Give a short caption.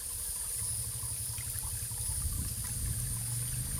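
Water trickling and pouring steadily, with many small ticks and splashes.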